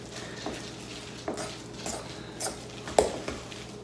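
Fork stirring a wet mackerel patty mixture in a stainless steel mixing bowl: soft, irregular scrapes and taps of the fork against the bowl, the sharpest tap about three seconds in.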